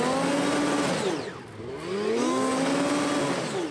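Racing snowmobile engines running at high revs. The pitch climbs, then drops away sharply twice, about one and a half seconds in and again near the end.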